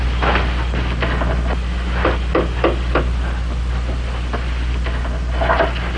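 Footsteps on a hard floor, four sharp steps in quick succession about two seconds in, then a short cluster of light knocks near the end as objects on a cabinet top are handled, over a steady low hum.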